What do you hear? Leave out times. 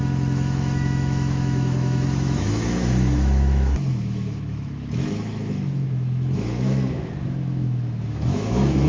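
Mitsubishi Lancer Evolution X's turbocharged 2.0-litre four-cylinder being started.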